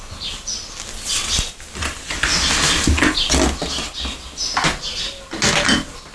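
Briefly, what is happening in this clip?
Handling noise: scattered rustles, light knocks and clicks, with a few faint high chirps.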